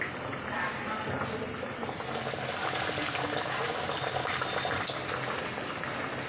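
Sabudana vadas deep-frying in hot oil in a kadai: a steady sizzle with scattered sharp crackles, busiest about four to five seconds in.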